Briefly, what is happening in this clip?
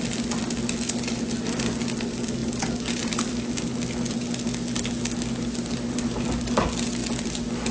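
Fried rice sizzling steadily on a Blackstone 22-inch E-Series electric griddle, over a steady low hum.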